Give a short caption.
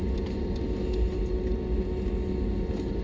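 Jet airliner cabin noise on the ground.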